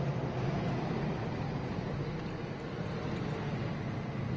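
Steady street traffic rumble: a constant low engine hum under an even hiss.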